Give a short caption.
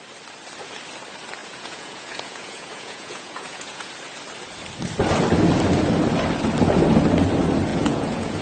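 Steady rain falling, with rolls of thunder.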